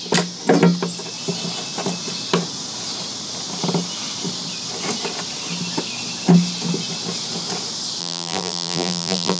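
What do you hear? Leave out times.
Utility knife scoring and cutting rubber deck tread on an aluminum boat.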